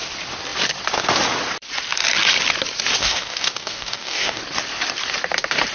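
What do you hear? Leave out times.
Dry crinkling and rustling close to the microphone, made of many small crackles.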